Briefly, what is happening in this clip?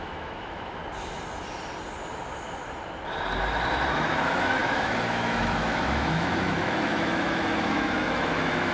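Class 150 Sprinter diesel multiple unit's underfloor Cummins diesel engines idling at a platform.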